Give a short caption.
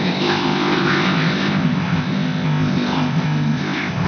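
Monster truck engine revving hard, its pitch climbing and dropping again and again as the throttle is worked.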